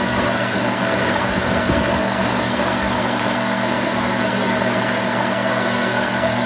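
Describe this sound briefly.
Nespresso Vertuo Plus coffee machine brewing, a steady mechanical hum from its pump and the capsule spinning as coffee pours into the mug.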